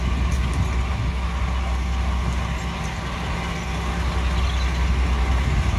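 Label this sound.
diesel locomotive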